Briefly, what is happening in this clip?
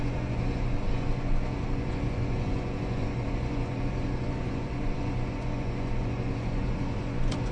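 John Deere 8210 tractor's six-cylinder diesel engine running steadily under way, heard from inside the cab.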